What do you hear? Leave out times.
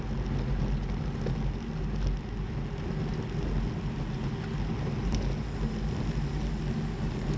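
Steady wind and tyre noise on a bike-mounted camera's microphone while riding a road bike at about 40–45 km/h in a racing bunch.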